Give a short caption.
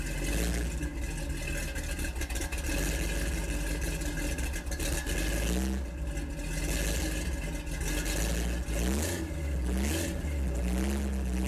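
Chevrolet 366 four-barrel big-block V8 of a 1987 GMC 7000 truck, just started, running through headers, dual 3-inch pipes and TotalFlow two-chamber mufflers. It idles and is revved in a series of short throttle blips.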